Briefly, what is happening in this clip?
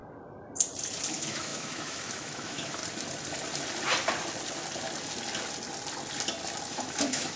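Boiled crawfish and corn cooking water being poured from a big pot into a stainless steel colander in a sink.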